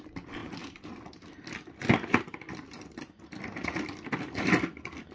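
Small metal DC motors and loose motor parts being handled and moved about on a wooden bench: irregular clicks and clatters, loudest about two seconds in and again near the end.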